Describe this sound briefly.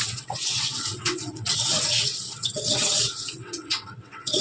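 Wet rice sliding off a steel plate into a pressure cooker of soya-chunk gravy, pushed and scraped off by hand: hissing spills of grains dropping into the liquid in several spells, with light taps of fingers and grains on the steel.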